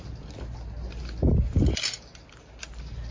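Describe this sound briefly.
Handling noise from sorting clothes on a store rack: fabric and hangers brushing against the phone.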